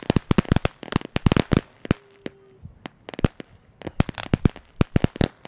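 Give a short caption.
Ground fountain firework going off, its spark spray giving rapid, irregular crackling pops that come in dense clusters with short lulls between them.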